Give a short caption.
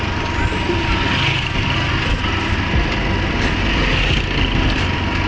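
Motorcycle engine running steadily while riding, heard from the pillion seat, with wind rumbling on the microphone.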